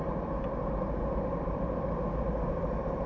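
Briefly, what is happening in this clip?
Steady road noise of a car being driven in traffic: an even hum of engine and tyres with a low rumble, and no sharp events standing out.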